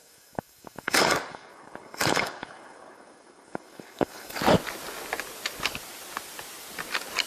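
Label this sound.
shotgun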